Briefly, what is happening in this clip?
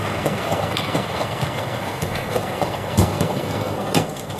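Departing train hauled by a diesel locomotive, a steady low engine hum with wheels clicking over the rail joints and two louder knocks late on, fading away before cutting off.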